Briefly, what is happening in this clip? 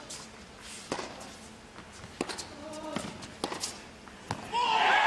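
Tennis rally.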